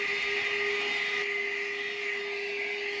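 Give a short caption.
Armor All AA12V1 12-volt handheld car vacuum running steadily: a motor whine over a hiss of airflow as the nozzle works over cloth upholstery and carpet.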